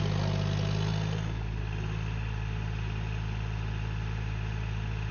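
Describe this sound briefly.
John Deere 5045D tractor's three-cylinder diesel engine idling.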